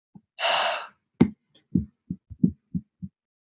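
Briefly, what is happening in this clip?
A man's breath and voice.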